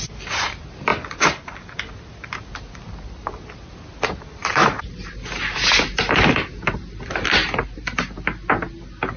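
Sheet of printing paper being handled and peeled off an inked metal plate: short, irregular crackles and rustles with light clicks and taps, the loudest about five to eight seconds in. A steady rubbing from hand-burnishing the paper stops right at the start.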